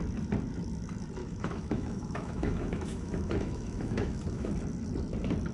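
Battery-electric ride-on scale locomotive with a chain-driven electric traction motor running along its track, a steady rumble with frequent irregular clicks and knocks from the wheels on the rails and a faint steady high whine.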